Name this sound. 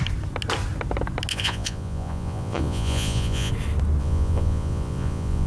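clicks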